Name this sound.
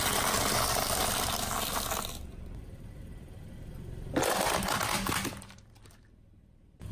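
crackers crushing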